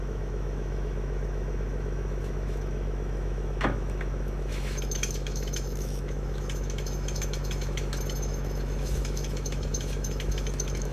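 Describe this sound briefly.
Fishing reel being wound.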